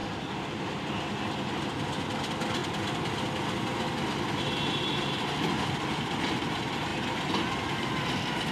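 Two coupled Bangladesh Railway diesel locomotives passing slowly at close range, their engines running with a steady low rumble that grows a little louder as they go by.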